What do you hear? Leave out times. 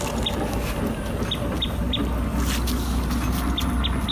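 Outdoor birdsong.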